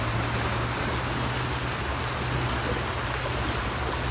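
Rain-swollen, muddy creek rushing steadily in flood.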